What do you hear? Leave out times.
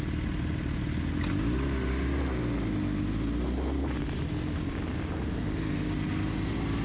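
Suzuki GSX-R1000 K8 inline-four with a decatted aftermarket twin exhaust idling at a standstill, with other sportbikes nearby briefly revving a couple of times.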